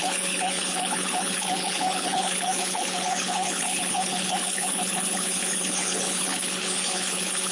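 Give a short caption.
Water pouring and splashing through the holes of a pathakattai fish trap set in a mud channel.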